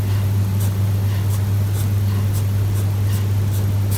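Black Sharpie marker tip drawing short strokes on paper, a scatter of faint scratches, over a steady low hum.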